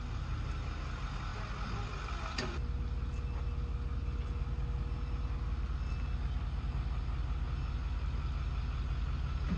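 Full-size pickup truck's engine running at idle as the truck reverses slowly, a steady low rumble. A brief sharp click about two seconds in.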